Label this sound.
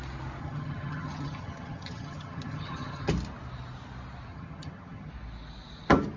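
boat hatch lid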